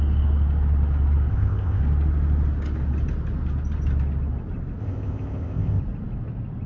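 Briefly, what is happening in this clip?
A heavy road vehicle passing on the street alongside.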